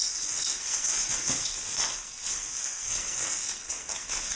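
Thin clear plastic bag rustling and crinkling as it is handled and pulled open, in irregular crackles.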